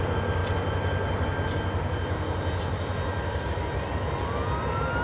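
Diesel locomotive engine running with a steady low rumble as the unit rolls slowly along yard track, with light clicks scattered through it. Near the end comes a whine that rises and then falls.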